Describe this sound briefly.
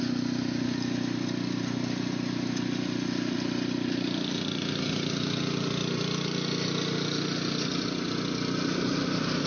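Two-stage gas snowblower's engine running steadily as the machine throws snow.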